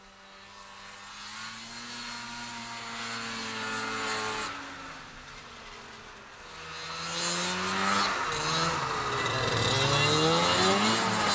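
Vintage Polaris TXL 340 snowmobile's two-stroke engine running under throttle as the sled rides across snow, the revs rising and falling. It builds up, drops away suddenly about four and a half seconds in, then grows loudest as the sled passes close by near the end.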